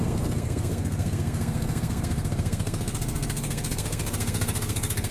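Fishing boat's engine running under way: a steady low hum with a fast, even thumping pulse.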